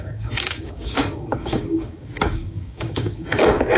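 Small metal parts of a Mitsubishi DCT470 dual-clutch transmission, a steel pin and the shift-fork linkage, clicking and tapping against each other as the pin is fitted by hand. There are about six sharp clicks, the loudest about half a second in and again near the end.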